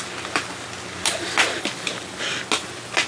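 Irregular light clicks and clinks of a metal spoon knocking against a glass mason jar as it is handled.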